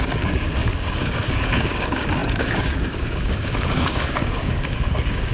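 Mountain bike riding over rough trail: steady wind rush and buffeting on the camera microphone, with tyres rolling over the ground and scattered small rattles and clicks from the bike.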